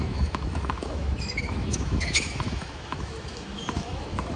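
A tennis ball bounced repeatedly on a hard court before a serve, a series of short knocks among other scattered ball impacts, over a low rumble.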